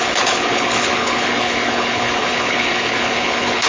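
A heater running with a steady hum made up of several steady tones. It is switched off with a sharp click near the end, and the hum then dies away.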